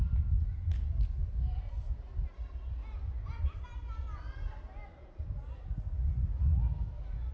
Centro, Feira de Santana - BA, Brasil - Centro de Cultura e Arte - CUCA
Centro de artes da UEFS
- Centro, Feira de Santana - Bahia, Brazil, 11 April 2014